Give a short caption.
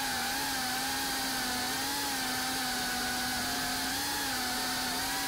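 FPV quadcopter's motors and propellers whining loudly, picked up close by the onboard camera.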